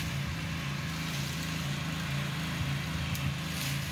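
7 hp petrol engine of a power weeder running steadily as it tills the soil, an even low engine hum.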